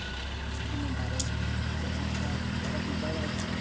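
Safari vehicle's engine idling steadily, a low even hum.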